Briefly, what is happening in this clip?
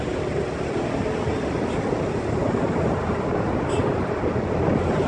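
Steady road and traffic noise from a moving vehicle in city traffic, with wind rushing over the microphone.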